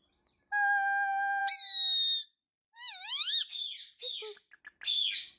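Indian ringneck parakeet calling: a held whistle of about a second that jumps abruptly to a higher, shrill note, then swooping warbled calls and a string of short, choppy squawks.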